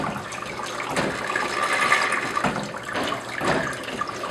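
Water trickling and splashing through a homemade water clock, whose pumped water runs through brass pipes to turn a clear water wheel that drives the gear train. A steady trickle with irregular louder splashes about once a second.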